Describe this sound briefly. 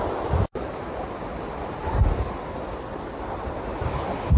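Wind buffeting the microphone in uneven gusts.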